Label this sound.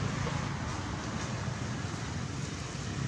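ambient noise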